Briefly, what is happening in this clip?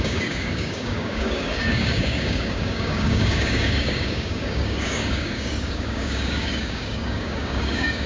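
Double-stack container train rolling past close by: a steady, loud rumble and clatter of wheels on the rails.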